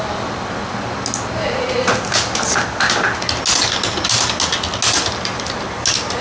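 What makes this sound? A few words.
clicks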